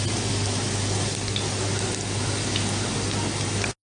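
Chopped garlic sizzling in a little oil in a non-stick wok while a silicone spatula stirs it, a steady hiss with a few small ticks. The sound cuts out for a moment near the end.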